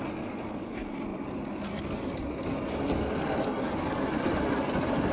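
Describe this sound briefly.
Scale RC crawler with a 540 brushed motor running off-road, its motor and drivetrain whirring and its tyres grinding over dirt and gravel.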